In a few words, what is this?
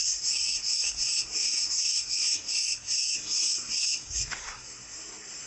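cicada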